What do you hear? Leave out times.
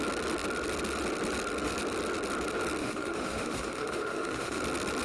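Battery-powered kid's ride-on kart driving on a dirt track, heard from a camera mounted on the kart: a steady whine from the drive motor and gears over a constant rattle of its plastic wheels and frame on the rough ground.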